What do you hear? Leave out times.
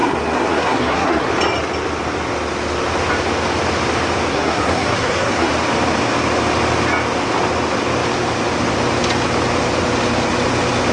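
Truck-mounted borewell drilling rig and its air compressor running steadily while drilling.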